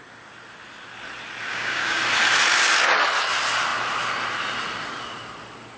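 An RC car with a Traxxas Velineon brushless motor speeds past on a speed run of over 70 mph. Its whine and tyre noise swell from about a second in, peak sharply about three seconds in, then fade away.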